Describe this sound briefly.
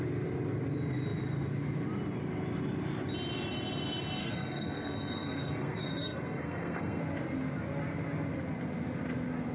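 Doosan DX225LCA hydraulic excavator's diesel engine running steadily as it digs.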